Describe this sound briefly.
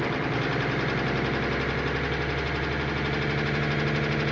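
Cummins Big Cam IV 400 inline-six diesel in a 1988 Kenworth K100E running after nine years of sitting.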